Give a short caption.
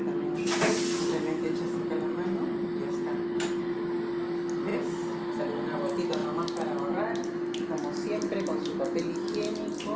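Washbasin tap running a thin stream of water into the sink basin.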